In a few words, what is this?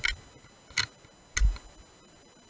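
air rifle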